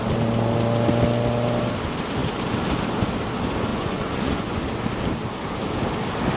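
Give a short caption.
Mazda MX-5 NC roadster with a BBR GTi Super 185 upgrade, its four-cylinder engine running on the road.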